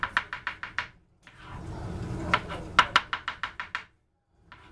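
Chef's knife rapidly chopping mushrooms on a plastic cutting board: runs of sharp knocks on the board, about seven a second, with a pause after about a second and another near the end.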